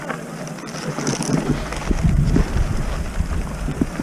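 Wind buffeting the microphone and a mountain bike rolling over rough grass and stones, growing louder about a second in, with a heavier rumble and a few knocks from about two seconds in as the bike runs over rougher ground.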